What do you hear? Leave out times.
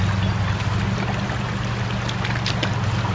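Fast-flowing river water rushing steadily, over a low steady hum.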